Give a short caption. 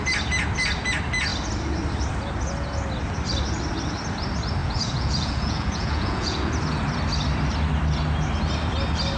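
Small birds chirping, short high calls scattered throughout.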